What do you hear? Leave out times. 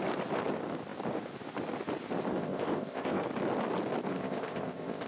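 Wind blowing across the microphone, rising and falling in gusts.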